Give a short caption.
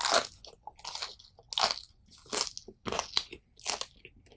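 Close-up crunching bites and chewing of battered, deep-fried whole anchovies, bones and all, heard as runs of crisp crackles.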